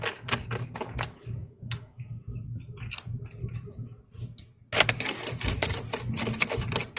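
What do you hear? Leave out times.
Rapid small clicks and taps of fingers handling and pressing the plastic and metal fan assemblies inside an open laptop. They come in clusters with short pauses, over a low steady hum.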